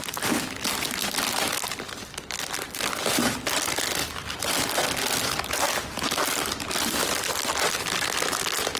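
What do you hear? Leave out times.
Plastic instant-ramen packaging crinkling and rustling as hands rummage in a multipack bag and handle the single packets, in uneven spells with short pauses between them.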